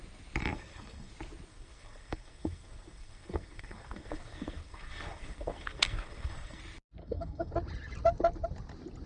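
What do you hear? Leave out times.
Small choppy waves lapping and slapping against the hull of an anchored jet ski, with irregular knocks and clicks.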